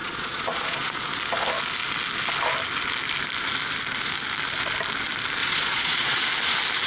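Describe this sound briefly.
Chopped tomatoes, onions and green chillies sizzling in a steel frying pan on a portable gas stove, with light scrapes of a metal spatula as they are stirred.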